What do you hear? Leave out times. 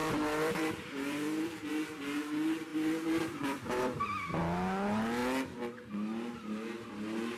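BMW sedan's engine revving hard through a drift, its pitch climbing and dropping again and again as the throttle is worked, with tyres sliding on the wet road.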